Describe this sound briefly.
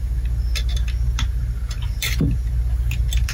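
Small metal clicks and ticks, scattered and irregular, from handling the hands and movement of a Hammond Tripoli day/date clock.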